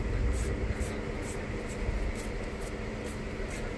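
A hand rubbing and pressing down new flooring laid on contact cement, to push out the air bubbles: a faint swishing, about two strokes a second.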